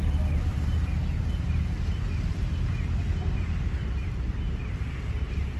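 Outdoor roadside ambience: a steady low rumble of road traffic and wind on the microphone, with a small bird chirping faintly about twice a second.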